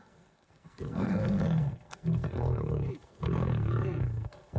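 Male lions growling and roaring while fighting a buffalo. After a quiet first second come four loud, low bursts of about a second each, with short breaks between them.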